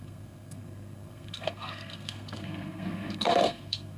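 A small plastic and diecast pullback toy car being handled and flipped over onto a mat, with light rustling and then a short sharp clatter about three and a half seconds in, followed by a small click.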